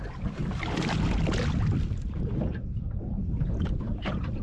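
Wind buffeting the microphone on a small boat, with water slapping at the hull and a few light knocks and clicks, the strongest about a second in.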